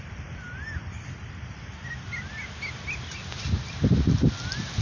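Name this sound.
bird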